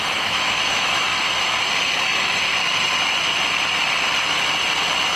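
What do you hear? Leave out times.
Surface-drive mud motors running steadily at high speed: a dense, even engine sound with several steady tones.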